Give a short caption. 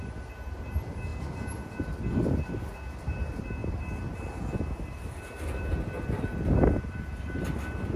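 Freight train of tank cars and covered hoppers rolling through a grade crossing.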